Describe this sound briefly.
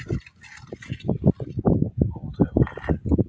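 Thick fish chum mixed with sand being stirred in a plastic bucket: irregular knocks and scrapes of the stirrer against the bucket, coming in uneven bursts.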